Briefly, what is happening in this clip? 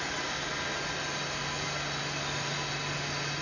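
Stainless steel liquid detergent mixing tank running.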